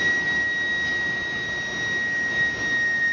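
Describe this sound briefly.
Billet induction heating furnace running: a steady high-pitched whine from the induction coils, two close tones that sink slightly in pitch, over a continuous rumble of heavy plant machinery.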